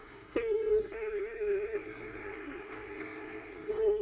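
Steady test tone from the Uniden 2020 transceiver's receiver: the signal generator's signal tuned in on the 40 metre band during alignment. It comes in about half a second in, eases back with receiver hiss under it, and comes up louder near the end.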